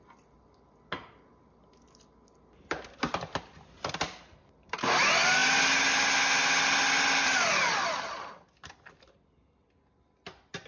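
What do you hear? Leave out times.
Food processor grinding raw chicken mince with spices and herbs into kofta paste.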